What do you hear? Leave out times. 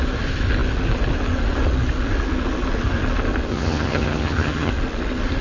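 Mountain bike riding down dirt singletrack, heard as wind buffeting the camera microphone over tyre noise on the dirt.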